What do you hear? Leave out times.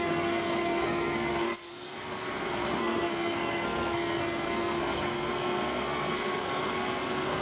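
Mack garbage truck's diesel engine running loud and steady.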